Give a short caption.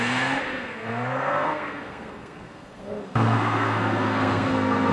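High-performance cars, a BMW M5 saloon and a Nissan 370Z, driven hard through track corners: engines revving up and down through gear changes, with tyre squeal as they slide.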